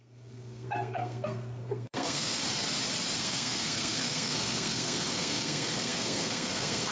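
A few short, high squeaks over a faint low hum. Then, after an abrupt cut about two seconds in, a loud steady hiss of spray-like noise.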